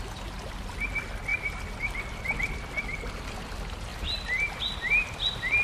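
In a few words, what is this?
bird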